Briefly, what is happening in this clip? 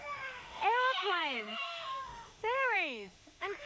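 Several young children calling out answers at once in high voices, their overlapping calls swooping up and down in pitch.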